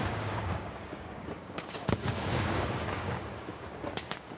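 Italian daytime fireworks: a dense, continuous rumble of aerial shell bursts, with a few sharp cracks standing out about two seconds in and again near the end.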